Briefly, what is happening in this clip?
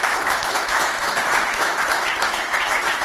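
Audience applauding.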